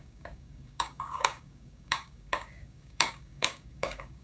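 Mixing shaving foam into glue in a bowl: a utensil makes a string of short clicks and taps against the bowl, irregular, about two or three a second.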